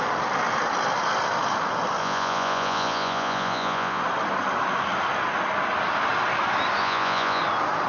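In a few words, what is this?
jet airliner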